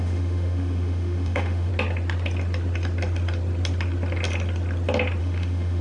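Light, scattered clinks of ice cubes in a tall glass of orange juice, then a long metal bar spoon stirring through the ice with a short cluster of louder clinks about five seconds in, over a steady low hum.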